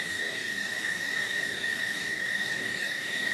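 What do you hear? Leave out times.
F-16 jet engine running on the ground: a steady high turbine whine over a rushing hiss.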